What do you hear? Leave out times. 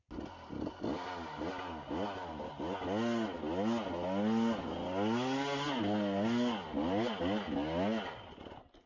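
Husqvarna TE 300i two-stroke enduro motorcycle engine being ridden over rocky ground, the throttle opened and closed over and over so the revs rise and fall constantly.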